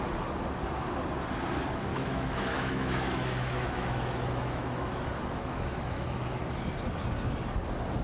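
Street traffic noise, with a road vehicle's engine hum swelling about two and a half seconds in and fading a few seconds later.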